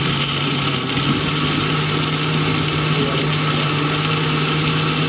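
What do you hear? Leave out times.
Electric countertop blender motor running at speed, blending a milky shake with ice.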